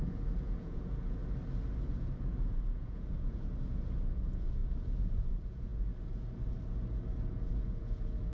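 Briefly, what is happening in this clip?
In-cabin sound of a Skoda Fabia II's 1.6 TDI common-rail four-cylinder diesel driving through town, with steady low road and tyre rumble.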